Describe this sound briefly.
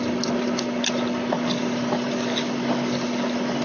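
Knife cutting partly frozen chicken thighs on a cutting board: scattered light clicks and taps over a steady low hum.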